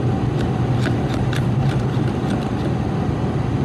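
A thermometer stirring a solution in a foam-cup calorimeter gives a handful of light, quick clicks and taps in the first half, over a steady low hum.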